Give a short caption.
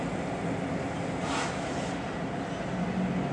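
Three GE diesel-electric locomotives running light, coupled together, passing at close range with a steady engine drone.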